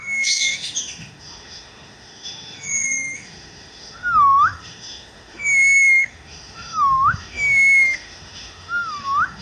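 Black-capped lory whistling: a short harsh squawk at the start, then clear whistles alternating between a flat, steady note and a lower note that dips and rises again, about one every second and a half.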